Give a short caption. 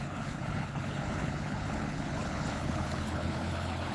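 Diesel engines of Massey Ferguson tractors running hard under load, hauling a heavy trailer, with black exhaust smoke showing the strain.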